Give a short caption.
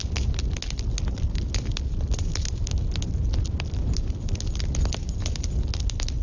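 Wood fire in a fireplace crackling, with frequent irregular sharp pops and snaps over a steady low rumble of the flames.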